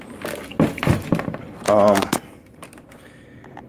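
Handling noise from a plastic cordless string trimmer being moved against cardboard: a sharp knock at the start, then a quick run of short knocks and crinkles, and a few faint ticks later.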